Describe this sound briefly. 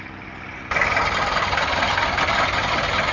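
A small boat engine running steadily.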